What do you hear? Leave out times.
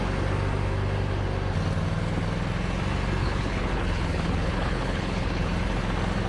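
Argo Aurora 950 Huntmaster 8x8 engine running steadily under varying load, its pitch shifting up and down as it is driven.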